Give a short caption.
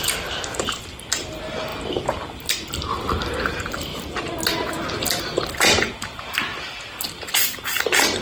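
A person chewing mouthfuls of rice and mutton curry eaten by hand: quiet wet chewing with scattered short mouth clicks and smacks.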